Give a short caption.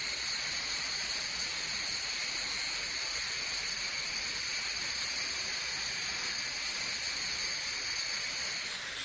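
Small electric RC helicopter, a Lama V3 in a nano frame, flying: a steady high-pitched whine from its electric motors and spinning rotors.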